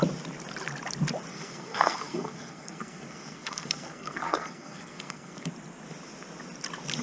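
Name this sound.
kayak paddle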